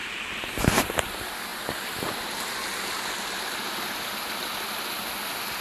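Steady rushing of stream water spilling out of a concrete culvert, with a brief loud knock about half a second in.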